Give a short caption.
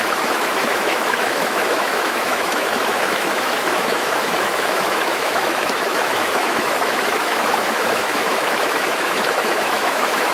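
Shallow rocky stream rushing steadily over and around stones.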